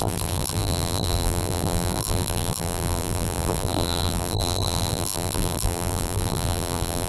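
A few faint light clicks, in pairs about half a second apart, as small cardboard craft pieces are handled and set in place on a craft mat, over quiet room tone.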